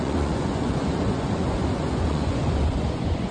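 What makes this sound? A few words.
dam water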